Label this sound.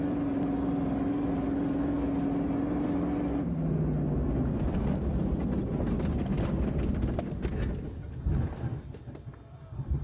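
vehicle engine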